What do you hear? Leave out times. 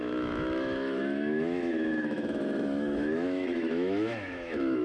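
Dirt-bike engine running hard, its pitch rising and falling again and again as it revs up and eases off.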